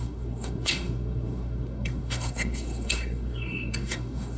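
A thin metal blade scraping caked sawdust and bar oil out of the groove of a chainsaw guide bar: faint scratching, with two sharper metal clicks about a second in and about three seconds in.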